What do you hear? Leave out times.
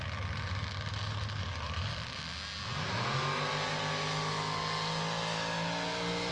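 Ford pickup sand drag truck's engine idling at the starting line.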